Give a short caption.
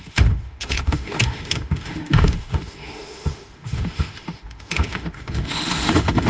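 Cordless drill/driver backing out screws in short runs, with clattering and handling noise between them.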